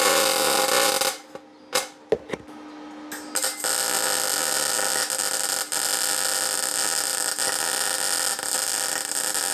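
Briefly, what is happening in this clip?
Electric arc welding on a thin-walled ATV exhaust pipe: loud crackling, buzzing arc in short stop-start spells.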